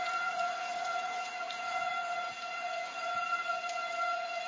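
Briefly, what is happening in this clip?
Outdoor tornado warning siren sounding a steady two-tone wail.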